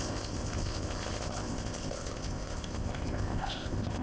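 Onions and green chillies frying in oil in a kadai: a faint, steady sizzle with small crackles.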